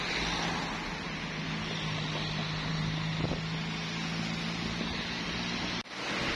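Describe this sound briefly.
Road traffic: a steady rush of tyre and wind noise with a vehicle engine's low hum.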